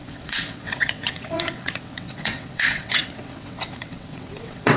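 Small metal clicks and scrapes of a Beretta Jetfire 950 pistol's slide and recoil springs being worked back onto the frame during reassembly. About seven sharp clicks come at uneven intervals, the loudest a little under 3 s in.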